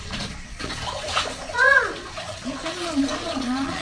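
Water splashing and sloshing in a plastic baby bathtub as a toddler scoops and pours with a cup. About two seconds in, a short high-pitched 'à' from a voice is the loudest sound.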